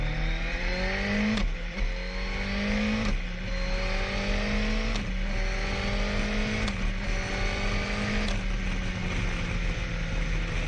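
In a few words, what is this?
motorcycle exhaust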